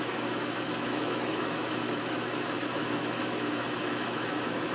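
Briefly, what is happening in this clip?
Atlas metal lathe switching on and running steadily as it turns a steel lathe spindle, with a flat hand file rubbing against the spinning spindle to clean it up.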